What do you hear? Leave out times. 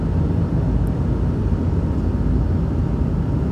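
Steady cabin noise inside a McDonnell Douglas MD-88 on approach: a low rumble of airflow and the rear-mounted Pratt & Whitney JT8D turbofans, with a faint steady whine.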